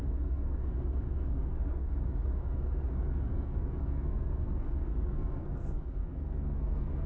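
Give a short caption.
Car running, heard from inside the cabin.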